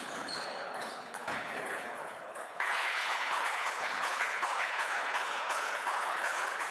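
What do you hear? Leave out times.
Table tennis ball clicking sharply off the bats and the table in a rally.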